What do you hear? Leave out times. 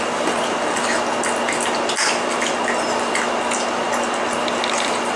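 Pug licking and mouthing a piece of watermelon: scattered short, wet smacks and clicks.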